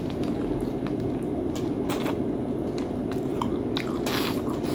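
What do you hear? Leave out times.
Crunchy chewing of a snack duck foot, bones and cartilage included: a string of short sharp crunches over a steady low hum.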